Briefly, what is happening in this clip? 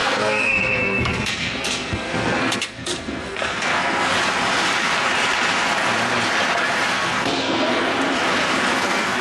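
Ice hockey play: continuous scraping of skate blades on the ice, broken by sharp clacks of sticks and puck.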